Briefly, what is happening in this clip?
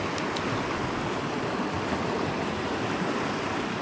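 Steady rushing of a fast-flowing river over rapids.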